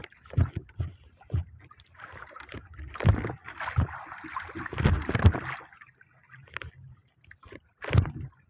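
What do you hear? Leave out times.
Water sloshing and slapping against the wooden hull of a small outrigger canoe, in irregular surges, with scattered knocks and bumps on the boat.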